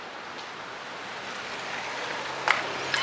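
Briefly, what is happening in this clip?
Glass door with an aluminium frame being handled: several sharp metallic clicks and clinks, some leaving a brief ringing note.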